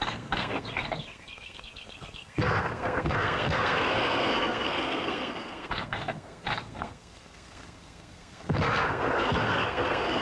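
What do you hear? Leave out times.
Rifle shots from a 5mm rimfire magnum hitting liquid-filled cans and jugs.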